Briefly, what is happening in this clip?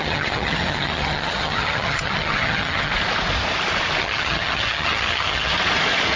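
Water pouring over a small weir in a concrete irrigation canal, a steady rushing splash into the churning pool below that grows somewhat louder.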